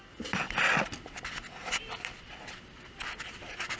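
A knock, then a click about half a second in and a short scrape just before the one-second mark, followed by scattered lighter clicks and rubbing.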